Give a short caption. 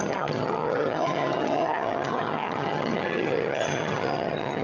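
Basketball bouncing on a hardwood gym floor as it is dribbled, under a constant clamour of voices echoing around the large hall.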